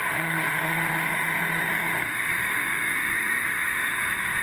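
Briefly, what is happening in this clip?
Two-barrel carburetted sprint car V8 running on a dirt track, heard through an on-board camera.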